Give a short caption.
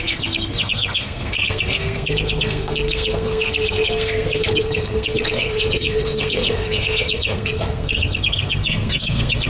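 Month-old chicks peeping and clucking: runs of fast, high cheeping go on throughout, with a few short taps and scrapes.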